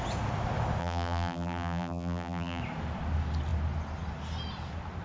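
Outdoor creek ambience: steady rushing of flowing stream water with a low rumble, and a few faint, short bird chirps about a second in, mid-way and near the end.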